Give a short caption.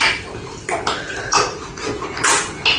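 Close-miked eating of starch with light soup: wet chewing and lip smacking, a string of irregular short clicks and squelches.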